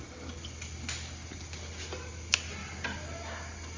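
A few sharp clicks and light taps as a baby monkey clambers over wooden slatted chair backs, the loudest about two and a half seconds in, over a low steady hum.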